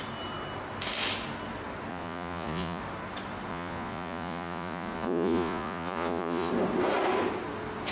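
Handling noise from a 3D printer's extruder assembly being taken apart: a sharp knock a bit past halfway, then several clunks and rubbing as the metal and plastic parts are moved about and the extruder stepper motor is set down.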